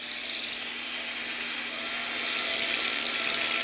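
High-speed surgical bone drill running steadily with suction hiss while drilling out the temporal bone, a thin steady whine joining about halfway through and the sound slowly growing louder.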